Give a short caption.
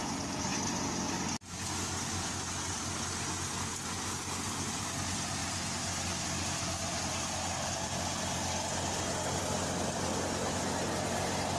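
Tractor-powered threshing machine running steadily while mung bean plants are fed through it, the tractor engine and thresher together making a constant drone.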